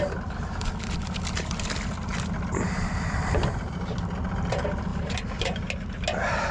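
A small boat's outboard motor idling with a steady low rumble, under scattered clicks and knocks of gear being handled on board, with faint voices now and then.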